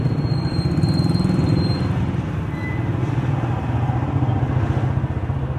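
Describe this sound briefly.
Motorcycle tricycles and motorbikes running in light street traffic, a steady engine hum that swells and fades as they pass.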